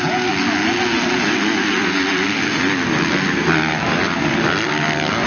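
250cc motocross bikes revving hard, the engine pitch rising and falling with the throttle. The sound jumps louder just after the start.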